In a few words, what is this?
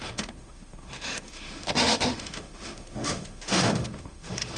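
chainsaw file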